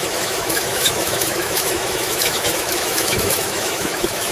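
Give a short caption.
Steady rolling noise of a 1995 Schwinn Classic Cruiser's tyres on a paved path, with frequent small rattles and clicks from the bike.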